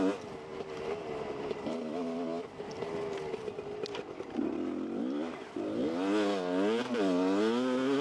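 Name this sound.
dirt bike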